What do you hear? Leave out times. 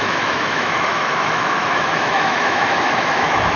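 Rain falling steadily, a constant even wash of noise.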